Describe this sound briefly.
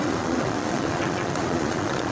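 A handful of sharp, irregular clicks and taps from hands working the plastic and metal parts of an Isuzu D-Max fuel pump and level sender assembly, over a steady low hum.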